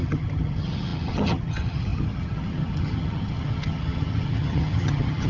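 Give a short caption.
Scattered light clicks and knocks of hand tools and metal brake fittings being worked on a car's ABS unit.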